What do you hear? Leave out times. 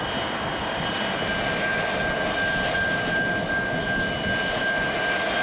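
Two Aurizon GWB-class diesel-electric locomotives pulling away with a container train: a steady diesel drone with high whining tones.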